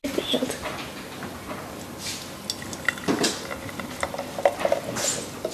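Thick fruit smoothie poured from a blender into glass mason jars: soft splatting as the stream lands, with a few small clicks of glass. There is a brief dropout just after the start, where the picture cuts.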